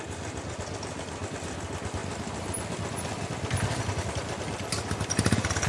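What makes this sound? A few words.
motorcycle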